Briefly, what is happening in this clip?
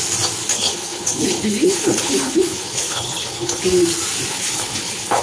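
Sliced papaya frying in oil in a metal kadai, sizzling steadily while a metal spatula stirs and scrapes it, with scattered clicks of the spatula against the pan.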